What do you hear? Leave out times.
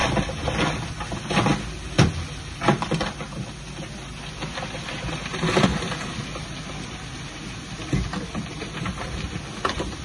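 Bulldozer working.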